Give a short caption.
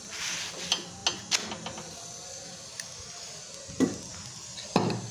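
Metal kitchen utensils and cookware clinking and knocking at a gas stove, over a steady burner hiss.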